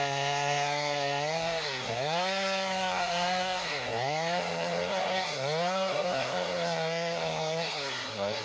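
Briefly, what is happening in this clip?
Two-stroke gas chainsaw running at high revs while cutting into a log.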